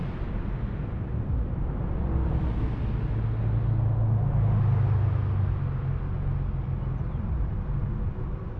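Car driving along a road: a steady low rumble of engine and tyres with a rushing road noise that swells and eases a few times, loudest around the middle.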